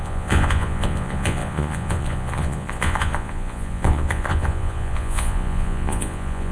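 Computer keyboard keystrokes: irregular typing, with a couple of louder key presses about half a second in and near the middle, over a low steady hum.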